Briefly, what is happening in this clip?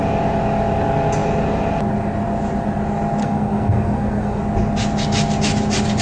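Red onion being peeled with a knife on a wooden cutting board: scattered soft knocks, ticks and scrapes of skin and blade.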